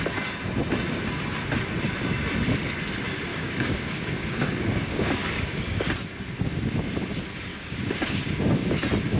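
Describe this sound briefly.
Russian Railways passenger coaches rolling past close by: a steady rumble of steel wheels on the rails, with the repeated clatter of wheel sets knocking over rail joints.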